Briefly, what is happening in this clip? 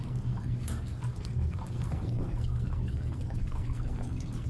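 Water dripping and trickling in irregular small ticks over a steady low hum, with a few sharper clicks.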